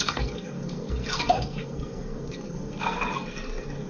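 Wine pouring from a large bottle into a stemmed glass, splashing and gurgling in three spurts as the glass fills.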